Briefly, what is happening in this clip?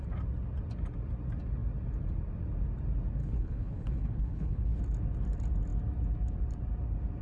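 Suzuki Every kei van driving on a snow-covered road, heard from inside the cabin: a steady low rumble of engine and tyres.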